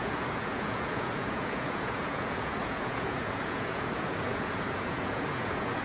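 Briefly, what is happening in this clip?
Steady rushing of a shallow stream flowing over rocks, even and unchanging.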